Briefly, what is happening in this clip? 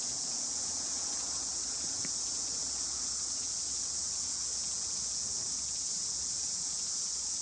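Steady, high-pitched chorus of cicadas, unchanging throughout.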